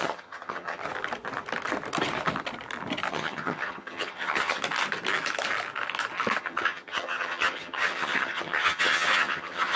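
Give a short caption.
Plastic toy packaging being cut and pulled apart: crinkling plastic with many quick clicks and snips.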